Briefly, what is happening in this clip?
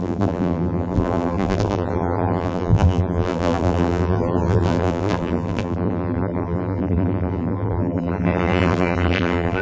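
Steady low rumbling noise with no clear tone.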